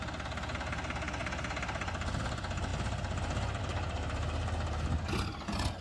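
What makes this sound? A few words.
tractor engine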